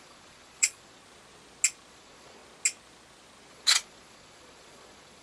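Camera self-timer counting down with four short ticks one second apart, then the shutter release sounding about four seconds in as the timed exposure begins.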